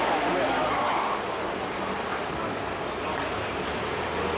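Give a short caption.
Indistinct voices of people talking in the background over a steady, dense room noise in a large warehouse.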